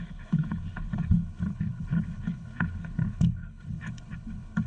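Clattering knocks from a small fish being brought aboard and handled in an aluminium fishing boat, over a steady low rumble. The loudest knock comes about three and a half seconds in.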